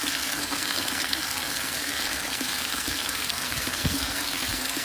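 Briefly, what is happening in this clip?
Snowmelt water trickling and splashing down between rocks into a foamy pool, a steady rushing flow.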